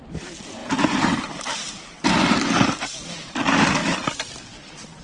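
Gravel ballast being shovelled into holes dug under the tram track: four rough scraping scoops about a second apart.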